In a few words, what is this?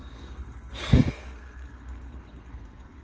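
ambience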